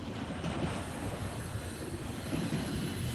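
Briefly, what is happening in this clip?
Cars of an intermodal freight train rolling past.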